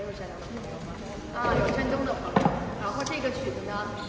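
Indistinct voices of people talking quietly, with a single sharp knock about two and a half seconds in.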